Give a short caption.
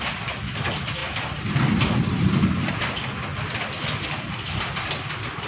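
Small volcanic stones and ash falling, a steady pattering of many small ticks.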